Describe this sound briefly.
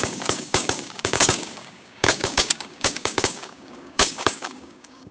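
A rapid string of shotgun blasts from several hunters shooting at Canada geese overhead.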